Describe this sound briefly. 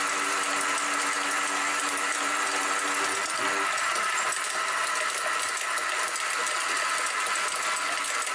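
A brief squirt from an aerosol lubricant can and a few clicks.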